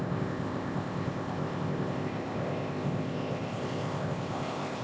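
Steady low drone of a motor vehicle engine running nearby, with no change in pitch or level.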